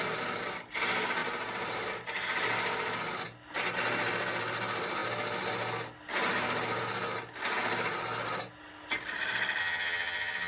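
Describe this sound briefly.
Wood lathe running while a hand-held turning tool cuts and scrapes the spinning pine, a steady rasping hiss over a faint motor hum, cut off briefly many times.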